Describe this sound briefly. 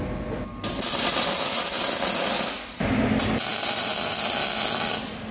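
Arc welder laying short stitch welds.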